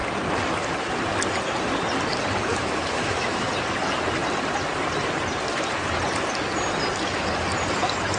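Shallow river water flowing steadily, an even rushing with no breaks.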